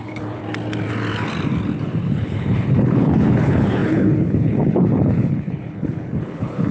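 A steady engine hum with a low drone, growing louder about three seconds in and easing off again after about five seconds.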